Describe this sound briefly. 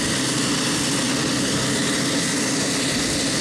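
Pilatus PC-12's Pratt & Whitney PT6A turboprop running at taxi power as the aircraft taxis past: a steady propeller drone with a high turbine hiss.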